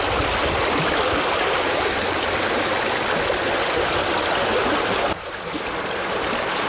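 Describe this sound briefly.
A small rocky mountain stream running steadily, water splashing down a little cascade over boulders into a shallow pool.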